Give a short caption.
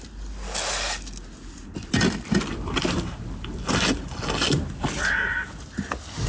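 Masonry trowel scraping and spreading wet cement mortar over block walls, with sharp knocks from tools and a mortar bucket being handled.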